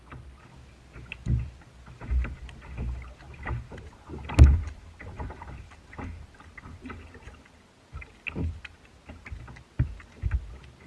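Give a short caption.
Small waves slapping against a kayak's hull: irregular low thumps and splashes.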